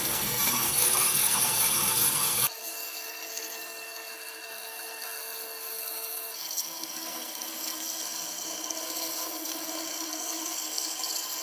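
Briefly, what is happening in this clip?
Electric knife-grinding wheel running.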